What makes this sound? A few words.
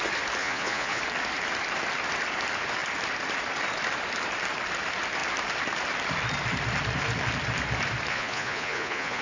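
crowd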